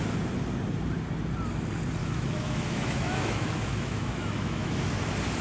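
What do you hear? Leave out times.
Small sea waves breaking and washing up a sandy shore.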